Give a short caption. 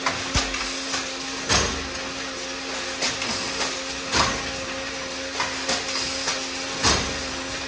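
Automatic crimped wire mesh weaving machine running.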